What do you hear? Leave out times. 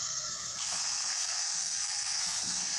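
Batter-coated chicken pieces deep-frying in hot oil.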